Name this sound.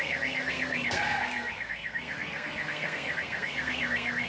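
car alarm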